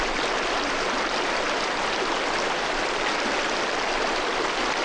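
Shallow river flowing over rocks and small rapids: a steady, even rush of water.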